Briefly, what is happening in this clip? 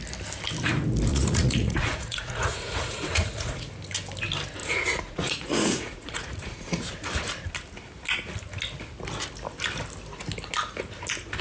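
Eating sounds: chewing and wet smacking as spicy vegetable khichri is mixed and eaten by hand. It is a string of small moist clicks.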